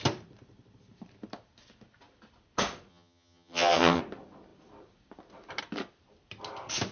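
Metal clunks and scrapes as a pneumatic valve spring compressor is set down on a steel workbench and its air hose is handled. There are a few separate knocks, with a sharp one about two and a half seconds in.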